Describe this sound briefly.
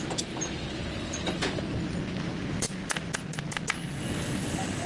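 TIG welding of a stainless steel tube frame: the arc hisses in stretches that start and stop, with light metallic clicks and clinks of the tubes, filler rod and torch being handled.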